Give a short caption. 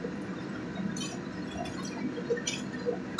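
Spicy snail sauce bubbling in a wok over a gas burner.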